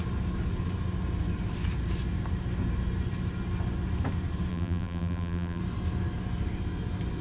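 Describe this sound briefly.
Steady low drone of the sportfishing boat's machinery, with a few sharp clicks and knocks through it.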